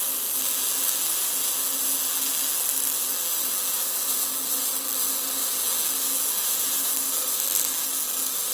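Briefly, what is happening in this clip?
MIG welding arc from an Everlast Cyclone 200e burning continuously on an open-root pipe weld, with no break in the arc. A steady hum runs under it.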